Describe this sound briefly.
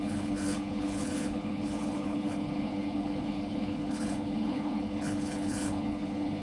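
Thiers Issard straight razor scraping through lathered stubble in many short, irregular strokes, over a steady low hum.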